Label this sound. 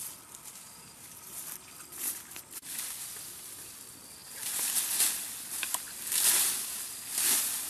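rustling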